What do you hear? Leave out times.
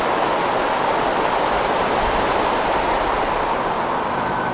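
Steady rushing of a rocky creek.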